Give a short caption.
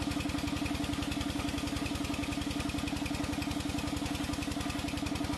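Band sawmill running steadily with a low, even hum as a long timber is fed through the blade.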